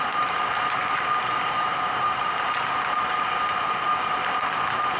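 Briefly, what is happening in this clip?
HO scale model train of double-stack container cars rolling past on the track: a steady hum with irregular small clicks from wheels on the rails.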